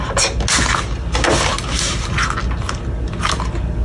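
A page of a picture book being turned by hand: a crisp paper flick, then a short, faint rustling swish of paper.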